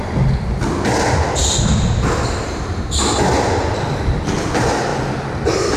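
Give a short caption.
Squash rally: a steady run of sharp ball strikes off the rackets and thuds off the court walls, with footsteps and the short squeaks of shoes on the wooden floor, echoing in the enclosed court.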